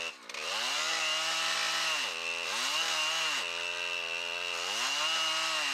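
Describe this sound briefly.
Husqvarna two-stroke chainsaw at full throttle cutting into a large poplar trunk, its engine note dipping and climbing again many times.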